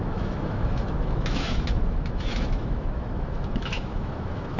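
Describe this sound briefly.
Packs of 2-liter plastic soda bottles knocking and clattering as they are pulled from a delivery truck's side bays and stacked on a hand truck: about ten sharp knocks and scrapes over a steady low rumble.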